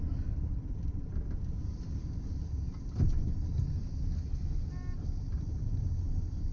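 Small boat's engine running with a steady low rumble. There is a single knock about three seconds in and a brief high squeak a couple of seconds later.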